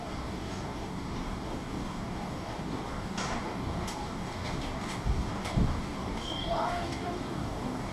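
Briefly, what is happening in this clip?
Scattered light metallic clicks and clinks of steel mailbox mounting brackets and bolts being handled and fitted together.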